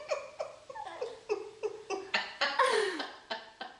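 A baby laughing in a run of short giggles, about three a second, with a louder laugh and a thump nearly three seconds in.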